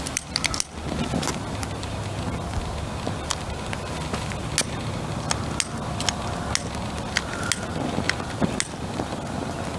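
About a dozen sharp, short clicks and snaps at irregular intervals over a faint steady hiss, made while lighting balls of gauze soaked in lighter fluid.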